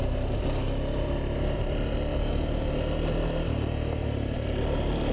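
Yamaha XTZ 250 Lander's single-cylinder four-stroke engine running at a fairly steady pace while riding, with a steady rush of wind and road noise.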